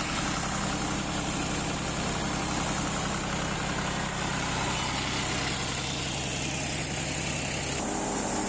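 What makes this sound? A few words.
thresher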